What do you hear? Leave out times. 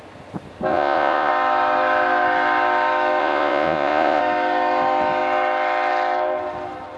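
Freight locomotive's air horn sounding a chord of several steady notes.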